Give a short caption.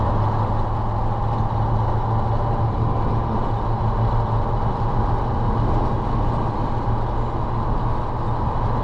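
Ural logging truck's YaMZ-238 V8 diesel engine running steadily while the truck drives along, loud and unchanging, with a constant higher tone over the low hum.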